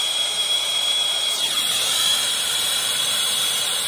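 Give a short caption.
Plumber's hand torch burning, a steady hiss with a thin high whistle, its colour slowly shifting as the flame is moved over a half-inch copper sweat joint being heated for soldering.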